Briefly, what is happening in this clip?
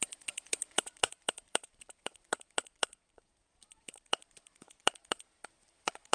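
Cleaver chopping snail meat on a round wooden chopping block.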